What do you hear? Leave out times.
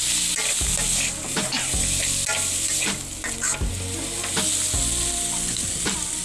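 Food sizzling in a hot metal wok while a metal spatula stirs it, with frequent clicks and scrapes of the spatula against the wok.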